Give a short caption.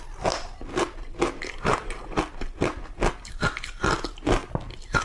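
Close-miked biting and chewing of soft frozen ice balls coated in green barley powder: dense, irregular crunching and crackling that goes on without a break.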